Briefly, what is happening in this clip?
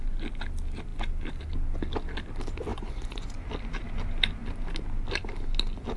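Biting and chewing a thick slab of bacon, a dense run of small mouth clicks and smacks.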